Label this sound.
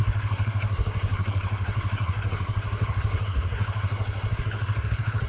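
motorcycle engine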